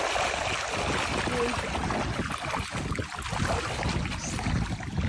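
Shallow rocky stream rushing and splashing over stones, with wind buffeting the microphone as a steady low rumble.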